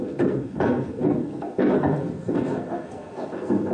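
Objects handled close to the microphone: an irregular run of knocks and clatter as the draw lots are picked out.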